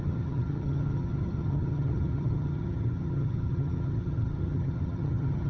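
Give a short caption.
Turboprop airliner's engine and propeller droning steadily, heard inside the passenger cabin, with the landing gear lowered on the approach. A low hum carries a thin high whine.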